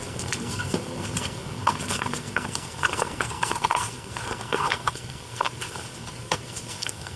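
Scattered light clicks and taps of a plastic phone charger and cable being handled and set down in a white cardboard box tray, with some soft rustling; the sharpest taps come about one and a half, four and a half and six and a half seconds in.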